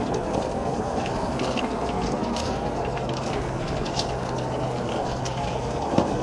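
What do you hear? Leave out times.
Fish fillet deep-frying in a pan of hot oil over a propane burner: steady sizzling and bubbling with scattered sharp pops of spattering oil.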